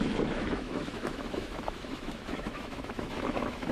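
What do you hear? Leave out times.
Mountain bike rolling over a leaf-covered dirt singletrack on Maxxis Forekaster tyres: steady tyre and wind noise, with a few short clicks and rattles from the bike over bumps.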